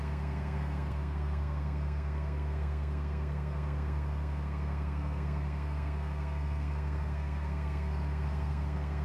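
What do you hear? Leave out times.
A fishing boat's engine running steadily under way: a loud, constant low drone.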